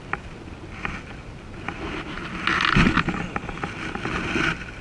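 A spincast fishing reel being handled and cranked, giving scattered light clicks. About two and a half seconds in comes a louder burst of rustling noise that fades over the next couple of seconds.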